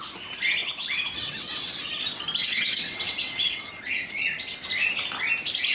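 Small birds chirping and twittering in a quick run of short high chirps.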